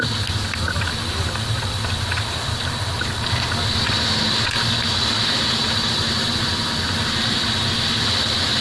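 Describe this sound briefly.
Maruti Suzuki Vitara Brezza driving slowly over a rough dirt and gravel road, with a steady low engine and tyre rumble.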